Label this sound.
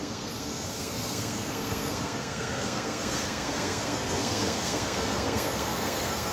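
diesel locomotive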